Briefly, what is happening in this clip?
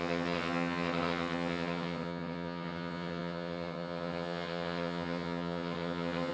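John Deere 8600i self-propelled forage harvester chopping a cereal crop, with a tractor and transfer trailer running alongside.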